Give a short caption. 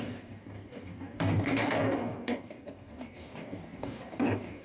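Tub of a Mabe Aqua top-loading washing machine pushed by hand so it knocks against the cabinet, about nine sharp knocks in uneven groups. The tub moves too freely because its shock absorbers are worn, so it strikes the sides.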